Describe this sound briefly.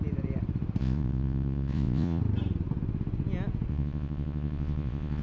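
Motorcycle engine running under way, its pitch falling and rising several times with the throttle.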